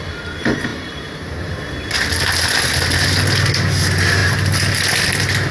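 Plastic packaging being crumpled and handled: dense crinkling and crackling that starts about two seconds in, after a single sharp click about half a second in.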